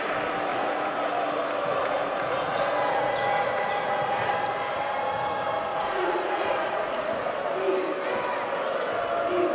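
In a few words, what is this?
basketball game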